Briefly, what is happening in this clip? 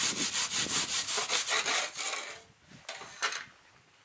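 Hand saw cutting through a soft insulating firebrick in steady back-and-forth strokes.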